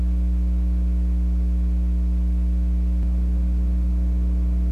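Steady electrical mains hum with its overtones, unchanging in pitch and level.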